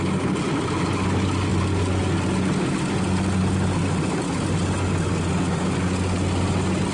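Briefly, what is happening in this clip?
Kubota DC70 combine harvester running steadily under load as it cuts and threshes rice: a dense, even machine noise.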